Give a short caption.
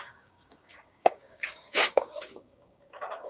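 Irregular handling noises: scattered clicks and knocks with a few longer scraping, rustling stretches, separated by short quiet gaps.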